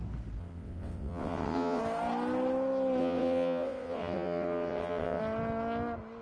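Honda S2000's four-cylinder engine held at high revs under hard acceleration. The note dips sharply about four seconds in, climbs again, and cuts off suddenly about six seconds in.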